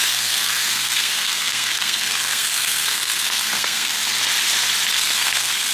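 Ribeye steaks sizzling steadily in hot olive oil in a frying pan, one held on its edge with tongs to sear the side crunchy.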